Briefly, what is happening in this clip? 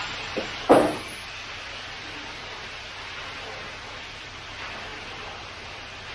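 Wet concrete pouring off a truck chute and being raked and spread across a slab: a steady gritty rushing.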